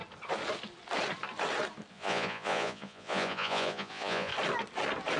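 Dry sugarcane leaves and green fodder rustling and crunching in repeated strokes, about two a second, as the fodder is handled and chopped into chaff.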